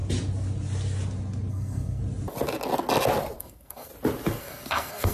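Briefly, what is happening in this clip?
A steady low hum.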